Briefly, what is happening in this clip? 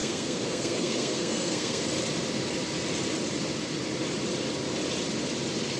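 UH-60 Black Hawk helicopter running on the ground with its main rotor turning: a steady drone of rotor and twin T700 turboshaft engines, with a thin, steady high whine.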